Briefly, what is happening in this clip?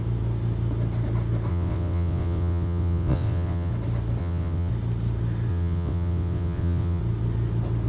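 A coin scratching the latex coating off a lottery scratch-off ticket in steady scraping strokes, with a few sharp ticks of the coin on the card.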